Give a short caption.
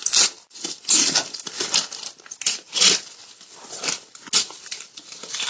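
Plastic shipping mailer being cut with scissors and pulled open by hand: a string of short, irregular crinkles and snips.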